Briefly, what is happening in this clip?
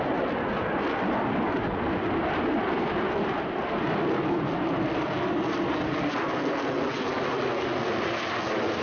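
F-35B Lightning II's single Pratt & Whitney F135 jet engine running loud and steady overhead, a continuous jet noise with no break.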